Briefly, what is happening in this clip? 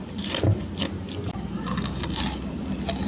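Close-miked mouth sounds of biting and chewing colourful ice and candy pearls.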